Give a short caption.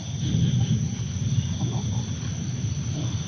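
A low, uneven rumbling sound, with the steady high chirring of night insects running behind it.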